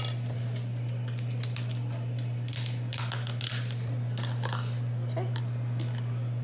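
Metal spoon scraping and clicking against a plastic sour cream tub: a few short clicks just after the start and a cluster of them about three seconds in, over a steady low hum.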